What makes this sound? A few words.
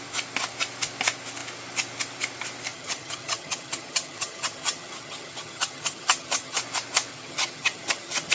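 scissors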